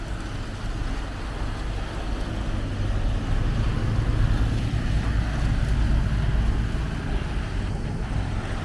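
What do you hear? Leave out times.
Wind rumbling on the microphone, swelling and easing, over a steady low hum.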